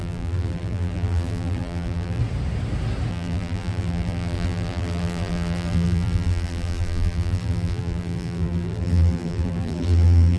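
Road traffic rumbling, with motor vehicle engines passing close by and growing louder about five and a half seconds in and again near the end.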